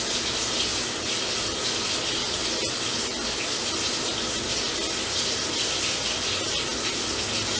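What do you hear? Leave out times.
Steady, even hiss of room background noise, with a faint click or two.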